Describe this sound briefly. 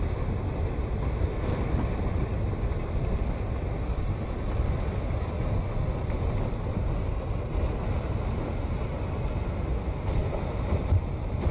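Fast-flowing river water rushing, a loud, steady, unbroken noise with a heavy low rumble.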